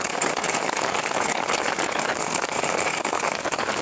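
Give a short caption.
Ultralight aircraft's engine and propeller running in flight, under a heavy rush of air past the open cockpit, with a faint steady whine on top.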